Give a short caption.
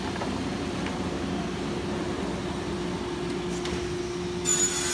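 Vertical panel saw's circular blade cutting through a plywood sheet in two passes.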